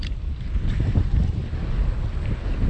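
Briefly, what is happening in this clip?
Strong wind buffeting the microphone.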